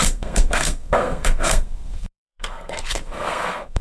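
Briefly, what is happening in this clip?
Small neodymium magnetic balls clicking and clacking as they snap together and are pressed into strips and sheets by hand, an irregular rapid patter of sharp clicks.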